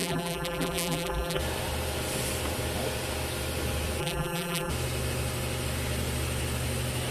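A motor or engine running steadily: a continuous low hum with a faint steady tone above it.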